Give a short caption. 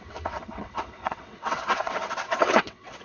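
Hands rubbing and pressing felt strips onto a stiff board insert.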